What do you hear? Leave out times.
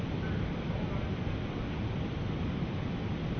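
Steady rushing, hissing factory noise, even and unbroken, with faint traces of voices under it.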